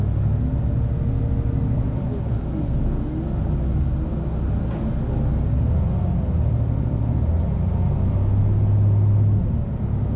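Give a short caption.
CAT 950GC wheel loader's diesel engine running under load while pushing snow, its note rising and falling.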